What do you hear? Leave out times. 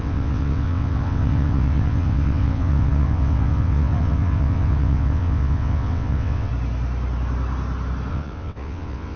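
Passenger ferry's engine running steadily under way, a low drone heard on deck.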